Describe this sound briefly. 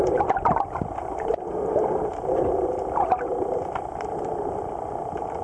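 Muffled underwater noise picked up by a camera held under the sea: shifting, gurgling swells of water sound with irregular low rumbles and faint clicks.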